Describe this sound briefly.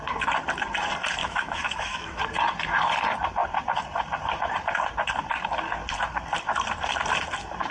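Close wet chewing and lip-smacking of a full mouthful of curry and rice, mixed with squishing as a hand works the soaked rice.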